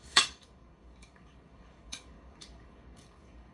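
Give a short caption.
Metal chopsticks clinking against a porcelain plate.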